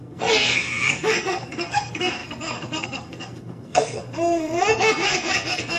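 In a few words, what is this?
baby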